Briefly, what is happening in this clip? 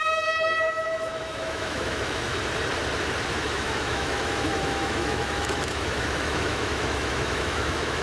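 CFL 1604, a bulldog-nose diesel-electric locomotive with a two-stroke GM-EMD V16 engine, running steadily as it approaches.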